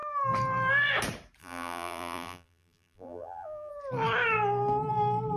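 Cat yowling, two long drawn-out calls: the first held steady then rising sharply at its end, the second sliding slowly down in pitch, with a short breathy noise between them. A tense, defensive call from a cat facing another cat it does not know.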